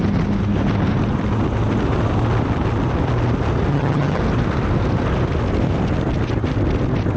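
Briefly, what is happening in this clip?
Six-cylinder short-track race car engine running hard at racing speed, heard from a camera mounted on the car, with wind rushing over the microphone.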